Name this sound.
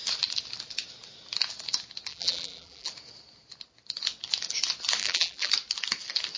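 card pack wrapper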